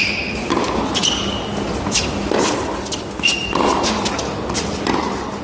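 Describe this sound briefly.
Tennis rally on an indoor hard court. The ball is struck by rackets and bounces again and again, with short high sneaker squeaks on the court surface between the hits, in a large hall.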